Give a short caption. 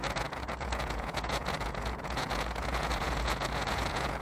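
Steady wind rumble and road noise on an action camera riding on a moving bicycle.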